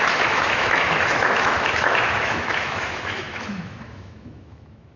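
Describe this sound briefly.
Audience applauding, many hands clapping at once.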